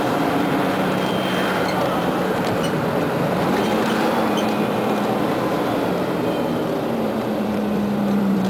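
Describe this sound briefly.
Cabin noise of a Scania CN94UA OmniCity articulated city bus on the move: steady engine and road noise.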